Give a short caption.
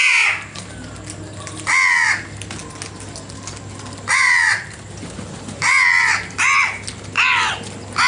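A flock of house crows cawing over and over: about two dozen short caws at irregular intervals, sometimes two or three in quick succession.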